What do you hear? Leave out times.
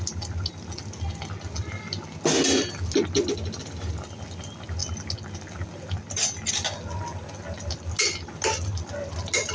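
A metal spatula clinking and knocking against a cooking pot while stirring sticky mango slices in syrup.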